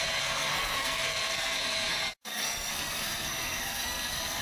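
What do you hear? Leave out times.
Sawmill band saw running steadily as its blade cuts through large red meranti timber: a continuous, hissing machine noise.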